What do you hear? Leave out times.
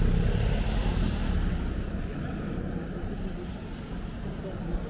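A car driving past close by on a wet street, its tyres hissing on the wet road.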